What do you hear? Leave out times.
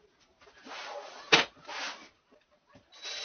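Cordless impact driver driving screws into the wooden frame of a folding drying rack in about six bursts, each a high motor whine over a fast rattling hammer, stopping and starting between screws.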